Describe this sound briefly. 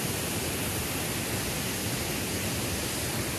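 Steady, even rush of falling water from a waterfall and its stream, unchanging throughout.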